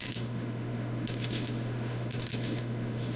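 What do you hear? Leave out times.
Dishes and metal utensils clinking and knocking during food preparation, scattered irregularly.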